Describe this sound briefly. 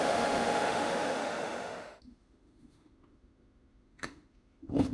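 Hair dryer blowing steadily with a faint steady whine, heating a phone's glass backplate to soften the adhesive underneath.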